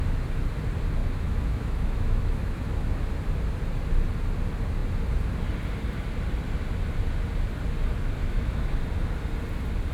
SPOT-Taipei Film House, Taipei - Environmental sounds
Environmental sounds, walking on the Road, Traffic Sound, Binaural recordings, Zoom H4n+ Soundman OKM II
6 February 2014, 14:18